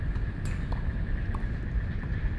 Central Park, Kaohsiung City - Tennis sounds
Frogs sound, Tennis sounds
Kaohsiung City, Taiwan, May 2014